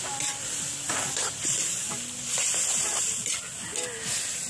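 Metal spatula scraping and clinking against a metal wok as octopus is stirred in sauce, a sharp stroke about once a second over the steady sizzle of the simmering liquid.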